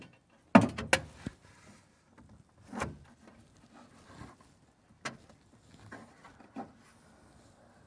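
A few sharp clicks and knocks, spread out and irregular, from parts being handled and fitted inside a 3D printer's enclosure.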